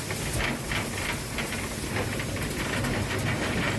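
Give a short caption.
Beyer Garratt narrow-gauge steam locomotive running, heard from the footplate: a steady rumble with occasional sharp clicks from the wheels on the track.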